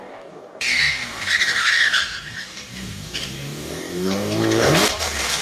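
Drift car tyres squealing as a BMW 3 Series (E46) slides sideways, with the engine held high. The engine then revs up steeply to a loud peak about four and a half seconds in, and the sound cuts off abruptly. A steadier engine drone follows.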